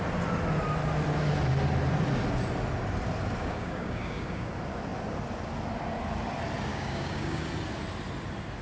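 Car driving along a city street, heard from inside the cabin: steady engine and tyre rumble, a little louder around one and a half to two and a half seconds in, then easing off.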